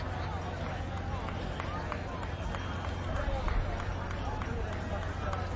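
Indistinct chatter of spectators, with no one voice clear, over a steady low hum.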